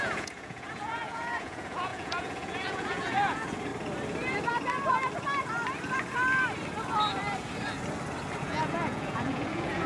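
Indistinct calls and shouts from several players and spectators around a field hockey pitch, over a steady low rumble of wind on the microphone.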